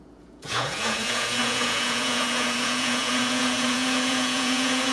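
Countertop blender switched on about three-quarters of a second in, its motor quickly spinning up to a steady high speed and running, puréeing onion and garlic in a beer and pineapple-juice liquid.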